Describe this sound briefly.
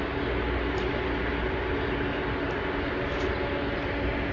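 Steady outdoor city background noise: a constant mechanical drone with low rumble, like distant traffic or building machinery.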